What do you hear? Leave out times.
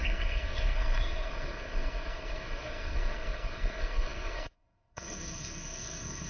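Outdoor field ambience: wind rumbling on the microphone under a steady high insect drone.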